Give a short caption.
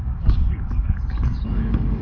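Tennis rally on a hard court.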